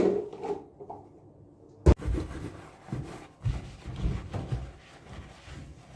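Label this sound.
sink scrubbing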